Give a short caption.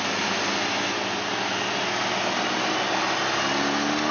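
Traffic noise dominated by a Hino dump truck's diesel engine and other passing vehicles.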